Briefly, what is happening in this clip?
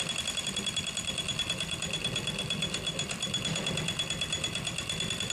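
Microcosm M88 miniature walking-beam steam engine running fast: quick, even chuffing and clatter of its piston, valve and beam linkage, with a thin steady high tone.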